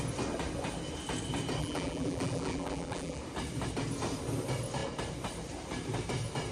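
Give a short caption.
Tobu Railway electric train running through the station: a steady loud rumble with wheels clattering rhythmically over the rail joints.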